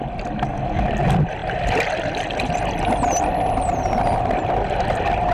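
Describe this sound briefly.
Underwater sound of bottlenose dolphins over the steady hum and rush of a boat's engine and propeller wash.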